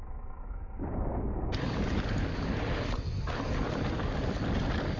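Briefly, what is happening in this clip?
Mountain bike riding noise: wind buffeting the camera's microphone and knobby tyres rolling and rattling over rocky desert dirt.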